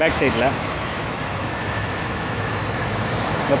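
Steady noise of distant road traffic between short bits of a man's speech at the start and near the end.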